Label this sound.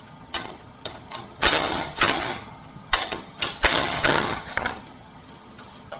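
cordless drill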